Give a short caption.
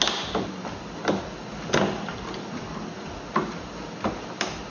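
Plastic retaining clips of a Dodge Journey liftgate trim panel being pried loose with a hooked trim removal tool: a series of sharp clicks and knocks, about eight in all, spaced irregularly.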